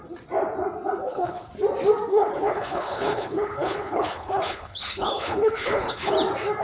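A dog barking and whining excitedly in a dense run of quick yips, several a second.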